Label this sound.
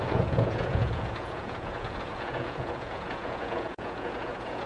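thunderstorm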